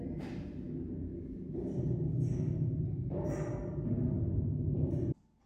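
A person's voice making long, wordless held sounds that ring with heavy echo in a tall round concrete stairwell, cutting off suddenly near the end.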